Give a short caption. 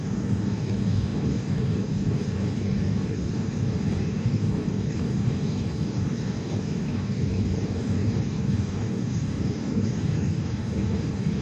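Steady cabin noise of a jet airliner in flight, a low, even rushing drone heard from a passenger seat.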